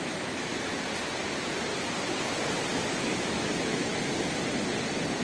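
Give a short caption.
Ocean surf breaking on a sandy beach: a steady, even rushing wash of waves.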